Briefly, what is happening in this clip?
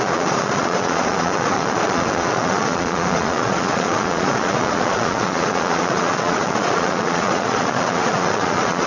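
Steady rushing of water pouring over a dam, an even noise that does not rise or fall.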